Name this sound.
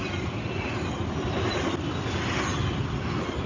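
freight train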